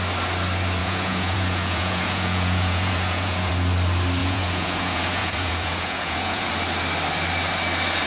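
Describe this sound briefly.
Class 142 Pacer diesel railbus idling at the platform with a strong, steady low engine hum.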